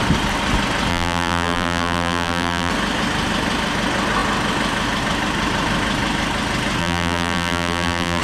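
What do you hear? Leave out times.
A vehicle engine idles steadily at a fuel pump.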